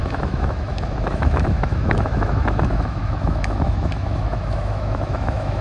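Wind rumbling on the microphone, an uneven low rumble, with scattered faint clicks.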